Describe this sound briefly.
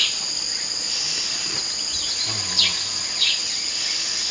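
Forest ambience: a steady high-pitched insect drone from crickets or cicadas.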